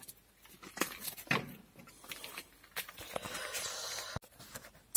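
Scattered light clicks and knocks, with a stretch of rustling about three seconds in: handling noise from parts and cloth being moved near the microphone. No motor is running.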